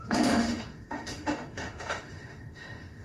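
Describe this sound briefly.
Film soundtrack heard from a TV's speakers across a room.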